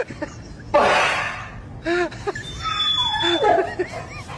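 A person laughing in short bursts, with a loud breathy exclamation about a second in.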